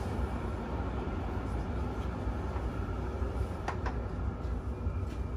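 Tram running along its rails, a steady low rumble of wheels and motors heard from inside the car, with a pair of short sharp clicks about three and a half seconds in.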